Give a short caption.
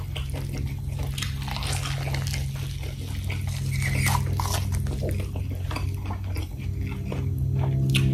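Close-up eating sounds of a man chewing rotisserie chicken: many small wet clicks of lips and teeth as he bites and chews, over a steady low hum.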